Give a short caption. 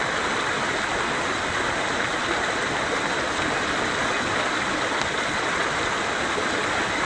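Fast-flowing creek rushing steadily over riffles.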